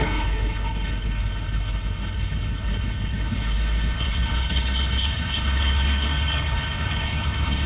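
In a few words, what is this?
locomotive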